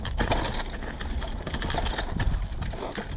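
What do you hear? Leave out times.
Mountain bike ridden down a rough woodland trail: a steady clatter of tyres over stones and roots, with the bike rattling.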